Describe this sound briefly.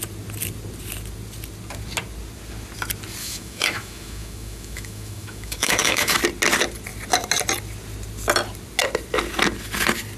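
Fingers handling a small rainbow-striped bottle.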